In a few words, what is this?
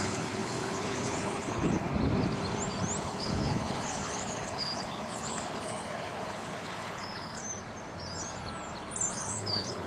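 birds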